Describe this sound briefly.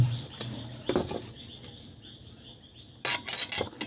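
Metal clinks and clicks from handling a car stereo's sheet-metal chassis and circuit board.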